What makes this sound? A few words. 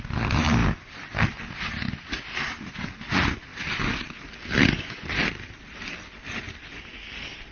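puffer jacket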